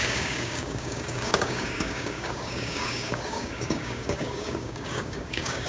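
Saucepan of water at a foaming boil, near boiling over, bubbling faintly, with a few light clicks from a fork against the pot.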